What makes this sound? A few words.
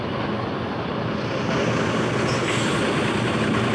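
bus engine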